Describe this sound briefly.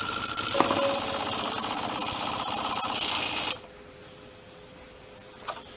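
Small double-acting model steam engine running fast on compressed air: a rapid, even hissing beat of exhaust.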